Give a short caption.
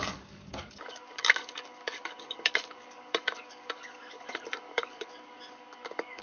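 Kitchen tap water running into a stainless steel sink as vegetables are rinsed in mesh strainers, in several stretches with quieter gaps between. Clinks and knocks of the metal strainers against the sink come throughout.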